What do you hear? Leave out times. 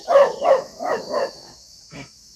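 A dog barking in short runs.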